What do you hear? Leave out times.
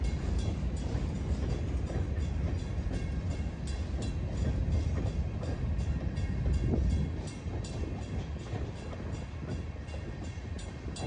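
Freight train of hopper cars rolling past close by: a steady low rumble of steel wheels on rail, with the wheels clicking over rail joints throughout.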